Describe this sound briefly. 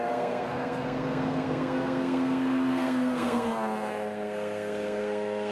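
Car engine running at high revs on a race track.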